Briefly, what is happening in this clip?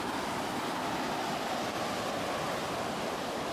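Ocean surf breaking on a sandy beach.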